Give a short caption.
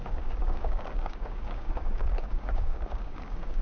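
Vehicle driving along a gravel dirt road: a steady low rumble from the road, with the constant crunch and ticking of gravel under the tyres.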